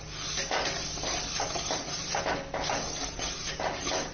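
Wooden spatula stirring flax seeds as they dry-roast in a metal kadhai: the seeds make a steady rustling scrape against the pan, with a few sharp clicks.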